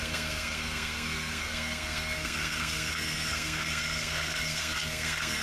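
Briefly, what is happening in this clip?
Small boat's motor running steadily under way, with water rushing along the hull and some wind on the microphone.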